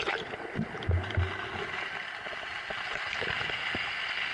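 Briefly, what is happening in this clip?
Muffled underwater sound picked up by a submerged camera: gurgling water and bubbles.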